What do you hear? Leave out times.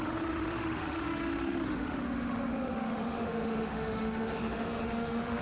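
Legends car's Yamaha four-cylinder motorcycle engine at racing speed, heard from inside the cockpit.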